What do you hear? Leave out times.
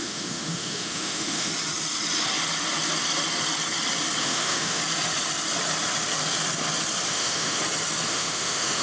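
0-6-0 coal-burning steam locomotive venting steam.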